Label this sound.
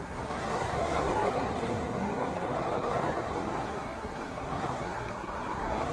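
wind noise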